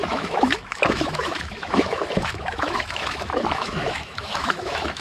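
Kayak paddle dipping and splashing in the water stroke after stroke, with water gurgling along the hull, as the kayak is paddled fast.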